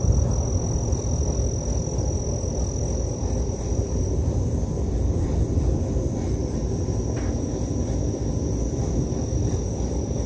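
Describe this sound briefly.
Night insects trilling in a steady high, thin tone that breaks off briefly now and then, over a continuous low rumble.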